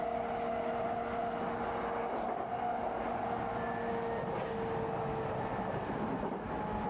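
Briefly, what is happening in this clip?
Running sound inside an E233-series electric commuter motor car: the traction motor and VVVF inverter whine.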